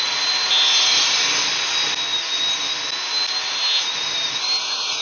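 Bosch GTS254 table saw running and ripping a thin pine strip, heard faintly as a steady high whine with hiss.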